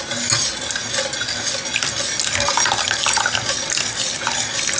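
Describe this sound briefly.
Wire whisk stirring hot chicken broth in a stainless steel pot.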